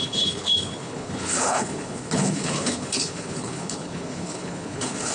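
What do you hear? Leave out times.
A spoon scraping and knocking in a pan in irregular strokes as thick rice-rava dough is stirred on the heat, thickening toward a consistency firm enough to pat out.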